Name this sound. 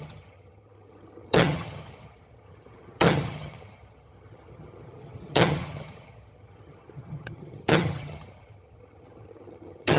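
rifle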